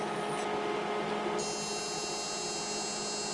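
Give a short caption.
Aluminum being TIG welded.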